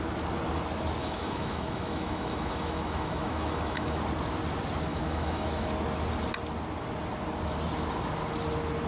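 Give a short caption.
Outdoor night ambience: a steady, high chirring of insects over a low background hum.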